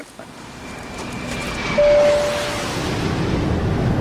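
Airliner cabin noise swelling up, with a single cabin chime about two seconds in, the loudest sound, as a cabin announcement is about to begin.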